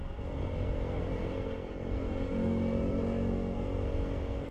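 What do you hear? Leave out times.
Honda Grom's 125cc single-cylinder engine through an aftermarket exhaust, heard from the saddle while riding at steady cruising revs.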